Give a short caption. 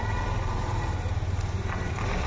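Outdoor ambience: a steady noise of road traffic with a low rumble.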